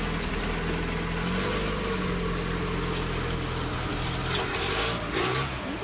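Datsun 510's engine running at low revs as the car sets off slowly. The engine note rises a little about one and a half seconds in, then settles.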